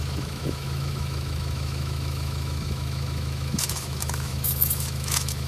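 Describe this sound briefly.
A vehicle engine idling steadily with a low hum.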